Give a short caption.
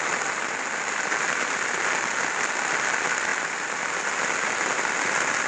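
Heavy rain falling steadily on a wet paved road.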